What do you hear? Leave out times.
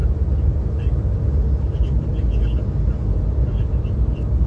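Steady low rumble of a car driving, road and engine noise heard from inside the cabin, with a few faint short high-pitched sounds over it.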